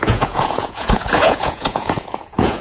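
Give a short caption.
Sticky clicks and crackles of glossy slime being worked with small applicator wands. The sounds come as scattered single clicks.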